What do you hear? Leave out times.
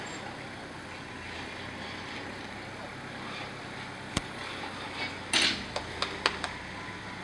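Horse tack and saddle noises as a rider mounts.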